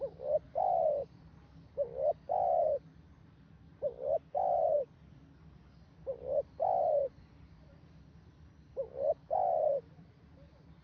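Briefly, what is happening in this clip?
Spotted dove (tekukur) cooing.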